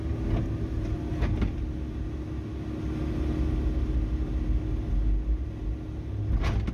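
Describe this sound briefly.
Volvo ECR88D mini excavator's diesel engine running steadily under load while it digs, with repeated sharp knocks and clanks from the bucket and arm working the ground.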